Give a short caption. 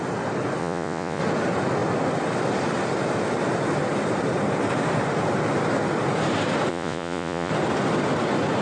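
Ocean surf breaking.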